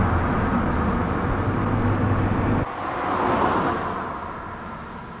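Mercedes-Benz CLA coupé driving on a road, engine and tyre noise. The sound cuts in suddenly, changes abruptly about two and a half seconds in, swells to a peak about a second later, then fades as the car draws away.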